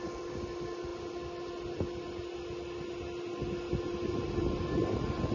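Steady machine hum from a running industrial CNC wood router, with two held whining tones; the lower one cuts off about four and a half seconds in as the noise grows a little louder.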